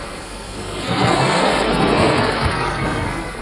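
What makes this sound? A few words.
ocean waves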